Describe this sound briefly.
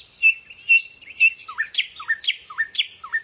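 Birds chirping in two bursts of quick, repeated high notes with fast downward sweeps.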